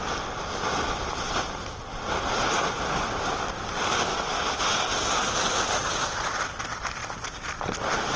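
Dry fallen leaves crunching and rustling as two dogs, a Weimaraner and a small dog, wrestle and roll in a leaf pile, a continuous run of crisp crackles that swells and eases with their movements.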